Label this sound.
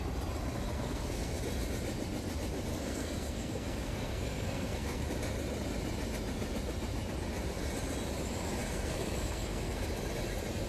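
freight train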